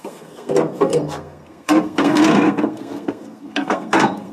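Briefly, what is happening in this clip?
Irregular clanks, knocks and rattles of metal parts being handled and moved.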